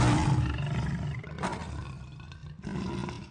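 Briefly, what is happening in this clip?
A lion roaring.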